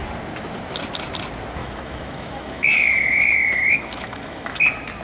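Drum major's whistle: one long, slightly warbling blast of about a second, about two and a half seconds in, then two short toots, over steady chatter from the street crowd. The long-then-short whistle pattern is a marching band's signal to start playing.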